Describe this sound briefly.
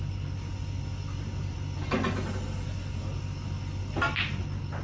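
Snooker balls and cue striking during practice shots.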